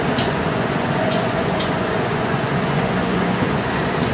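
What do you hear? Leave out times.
Steady background hum and hiss, with a few soft, brief rustles and taps as a cloth cover is pulled over a foam sofa cushion.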